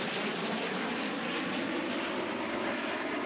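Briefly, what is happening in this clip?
Formation of Snowbirds CT-114 Tutor jets, each with a single turbojet, flying overhead with a loud, steady rushing jet noise whose pitch slowly rises as they pass.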